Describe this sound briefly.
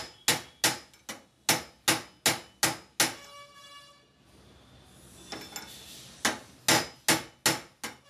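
Hand hammer striking steel during a gas mono shock absorber repair.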